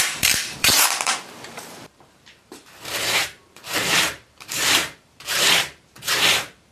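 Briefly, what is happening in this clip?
Abrasive paper rubbed by hand along a rusty steel bayonet scabbard.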